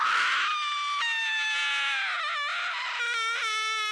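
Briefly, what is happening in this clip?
A string of loud human screams, about six in a row with short gaps between them.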